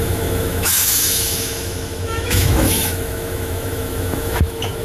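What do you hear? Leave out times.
LIRR M7 railcar toilet flushing, with several short bursts of hissing water spray and air. They sound over the steady low rumble and hum of the railcar.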